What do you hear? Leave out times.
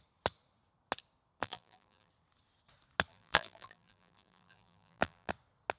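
Hatchet splitting small sticks of firewood into kindling.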